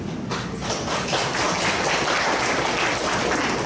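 Audience applauding, starting about half a second in and stopping near the end.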